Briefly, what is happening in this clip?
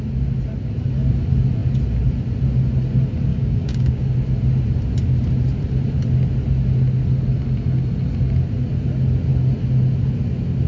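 Airliner cabin noise while taxiing: a steady engine rumble with a constant low hum, and a few faint ticks.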